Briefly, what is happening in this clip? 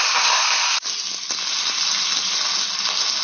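Hot oil sizzling steadily in a small steel pan as a tempering of mustard seeds, dry red chillies and curry leaves fries.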